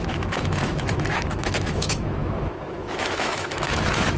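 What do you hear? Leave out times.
Plastic packing wrap crinkling and rustling as hands pull and fold it in a cardboard box.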